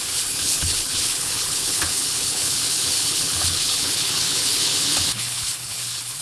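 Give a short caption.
Minced pork sizzling as it fries in a pan.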